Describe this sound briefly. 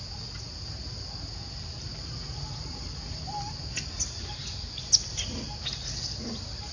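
Steady high-pitched drone of insects over a low rumble.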